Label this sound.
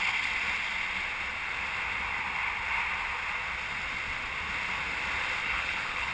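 rushing noise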